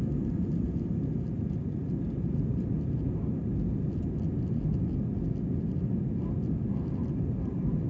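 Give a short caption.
Cabin sound of an Airbus A320-family jet climbing out just after takeoff: the engines at climb power make a steady, deep rumble with airflow noise.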